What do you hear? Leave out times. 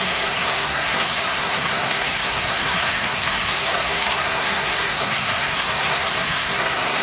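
Waterfall.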